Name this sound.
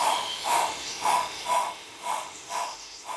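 model locomotive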